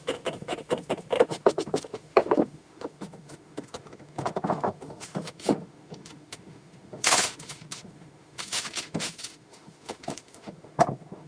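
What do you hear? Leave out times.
Scissors snipping through kimono fabric, in runs of quick cuts separated by pauses.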